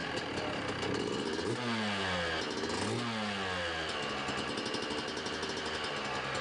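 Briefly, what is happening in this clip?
Yamaha YZ125 single-cylinder two-stroke dirt bike engine running on its first start after a complete rebuild, revved again and again, each blip rising quickly and falling back toward idle.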